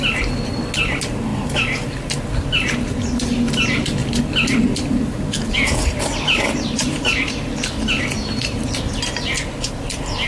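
Close chewing and lip-smacking clicks as someone eats, with a small bird chirping over and over in short falling notes, a little more than one a second.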